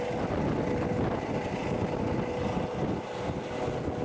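Medical helicopter running at low height close by: the rotor chops steadily under a steady engine whine.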